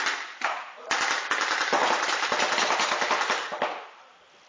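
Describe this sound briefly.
Several reball paintball markers firing rapid volleys in a large sports hall.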